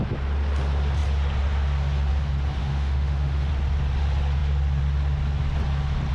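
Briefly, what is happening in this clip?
A small boat's motor running steadily under way, a deep even hum under the rush of water and wind buffeting the microphone.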